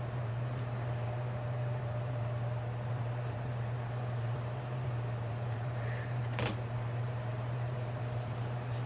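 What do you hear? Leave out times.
A cricket trilling steadily, a fast even pulsing high chirp, over a steady low hum.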